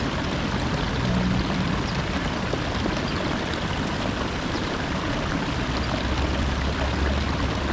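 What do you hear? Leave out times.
Steady rush of flowing water.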